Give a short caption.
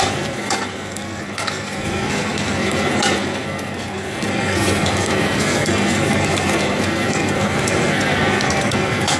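Food frying with a steady sizzle in a stainless steel pan, swelling and easing, while a metal spatula turning the pieces clinks sharply against the pan many times at irregular moments.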